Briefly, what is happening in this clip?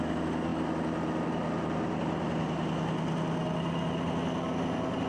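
Diesel-electric locomotive running steadily under load as it pulls a train of LPG tank wagons.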